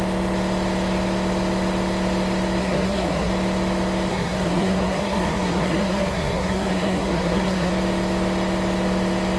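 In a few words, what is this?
machine hum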